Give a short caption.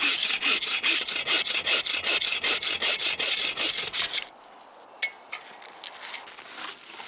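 Bow saw cutting through a dead fallen log.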